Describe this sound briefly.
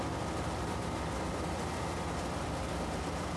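Steady engine drone of a boat under way, with a constant rush of wind and water noise over it.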